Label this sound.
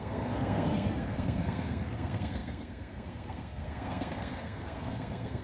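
train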